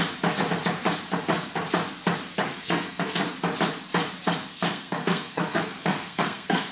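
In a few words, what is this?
drum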